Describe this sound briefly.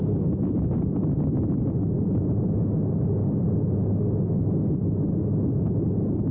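Calidus autogyro's engine and pusher propeller making a steady, unbroken drone in flight, with wind rushing over the outside-mounted microphone.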